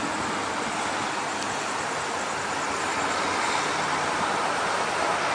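Steady rushing road and wind noise of a car driving, heard from inside the moving car.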